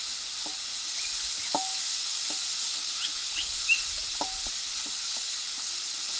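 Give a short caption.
Chopped onions and green peppers sizzling in a black frying pan over a fire.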